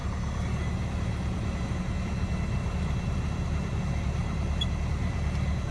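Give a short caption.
Light aircraft's engine running steadily, heard from inside the cockpit as a constant low drone.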